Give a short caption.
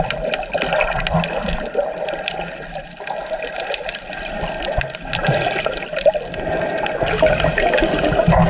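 Underwater sound picked up by a camera submerged in the sea: muffled water noise and bubbling with many scattered sharp clicks.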